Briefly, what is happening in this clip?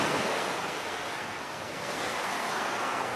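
Small waves breaking and washing up a sandy beach.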